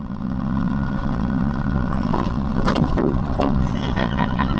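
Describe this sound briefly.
Outboard motor idling steadily.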